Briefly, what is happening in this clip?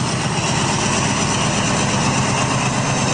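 SRT 4200 series (Alsthom AD24C) diesel-electric locomotive running at low speed while hauling a sleeper trainset, a steady low engine drone with a thin high whine that climbs slowly in pitch.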